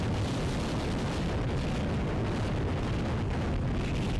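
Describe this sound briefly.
Steady wind rushing over the microphone of a camera on a moving motorbike, with road and traffic noise underneath. The noise is loud and dense, with a deep rumble and no clear engine note.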